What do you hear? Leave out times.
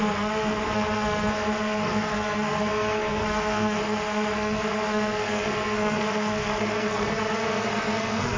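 Quadcopter drone's motors and propellers humming at a steady pitch, the pitch wavering slightly a few times.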